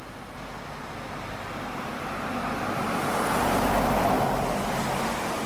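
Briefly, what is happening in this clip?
Road traffic.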